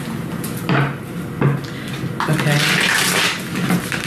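Tarot cards being shuffled by hand: cards slapping and riffling, with two sharp taps about a second in and a longer rush of shuffling around three seconds in.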